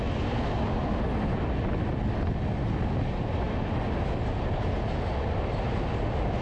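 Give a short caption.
Indian Railways express train running at speed, heard from its open coach door: a steady rush of wind and wheel-on-rail noise with faint clacks. A passenger train on the next track passes close alongside.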